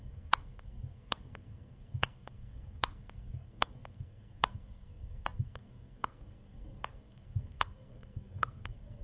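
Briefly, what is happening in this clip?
A fluffy makeup brush brushing over a foam-covered microphone.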